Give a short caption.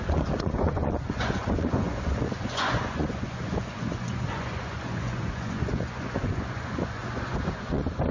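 Gusty storm wind buffeting the microphone: a heavy, rumbling rush that swells and falls.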